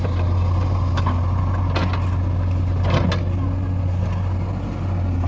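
JCB 3DX Eco backhoe loader's diesel engine running steadily while the backhoe bucket drags and spreads loose soil. A few sharp knocks from the bucket and arm stand out, about two and three seconds in.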